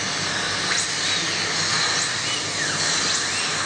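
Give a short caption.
Dental drill running in a patient's mouth with the suction hissing: a steady high whine over continuous hiss, with many brief high rising chirps throughout.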